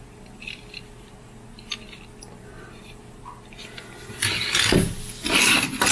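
Die-cast Matchbox toy cars being handled: faint clicks as a car is turned in the fingers, then a louder rustling clatter about four and a half seconds in as it is put down and another is taken from a pile.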